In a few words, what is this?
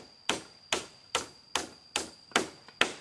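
hammer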